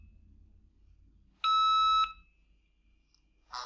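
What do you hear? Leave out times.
A dial-up modem tone-dials a phone number: a quick run of about ten touch-tone beeps.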